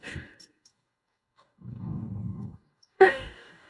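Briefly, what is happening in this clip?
West Highland terriers making short, sharp yaps.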